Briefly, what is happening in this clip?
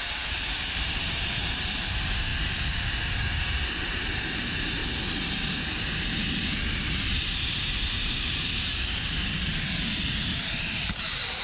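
Zip line trolley pulleys running fast along the steel cable: a steady high whine over heavy wind rumble on the microphone.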